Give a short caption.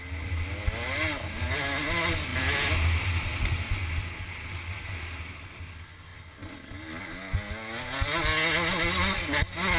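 Dirt bike engine revving up and easing off in several long swells, its pitch rising and falling, with a low wind rumble on a helmet-mounted microphone.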